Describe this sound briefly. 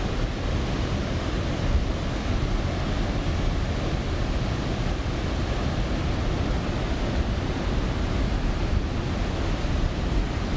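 Steady, loud rush of a fast mountain river running over gravel and rapids.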